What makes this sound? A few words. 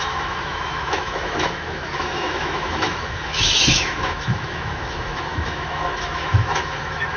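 room noise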